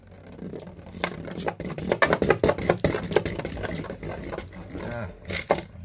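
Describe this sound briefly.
Beyblade spinning tops launched into a plastic stadium.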